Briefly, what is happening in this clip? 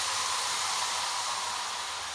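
HO- and N-scale model trains running around the helix tracks.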